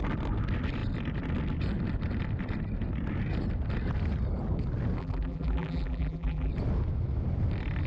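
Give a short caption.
Steady wind rumble buffeting the microphone of a camera riding on a moving bicycle.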